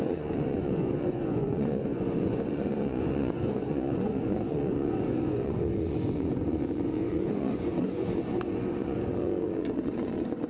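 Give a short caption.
Honda CR250R two-stroke dirt bike engine being ridden hard, its pitch rising and falling over and over as the throttle is opened and closed.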